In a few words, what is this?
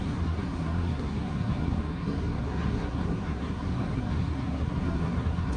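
train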